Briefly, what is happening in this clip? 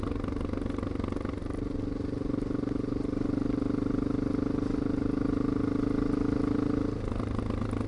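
BMW F 650 GS single-cylinder engine breathing through a Scorpion slip-on exhaust, heard from the rider's seat while riding.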